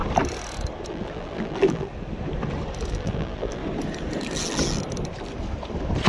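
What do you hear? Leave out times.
Spinning reel working in short whirring, clicking bursts while a hooked redfish is played toward the boat, over steady wind on the microphone.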